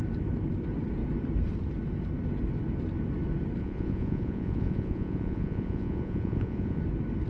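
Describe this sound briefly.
Boeing 737-800's CFM56-7B turbofan engines running steadily at low thrust while the plane taxis, heard inside the cabin at a window seat: a deep, even rumble with a faint steady whine over it.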